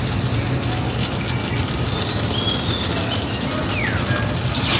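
Steady low hum and hiss of background noise, with a few faint short bird chirps and one falling chirp about four seconds in.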